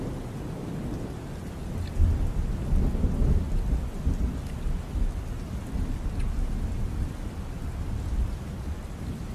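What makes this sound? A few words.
rain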